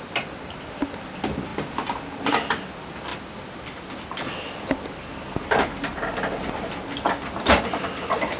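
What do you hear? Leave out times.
Plastic gears and reciprocating saw linkage of a toy windmill sawmill built from Duplo and plastic Meccano, clicking and rattling irregularly as the sails are turned by hand.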